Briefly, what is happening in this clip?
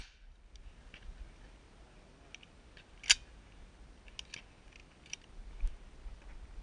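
Shotgun firing at flying doves.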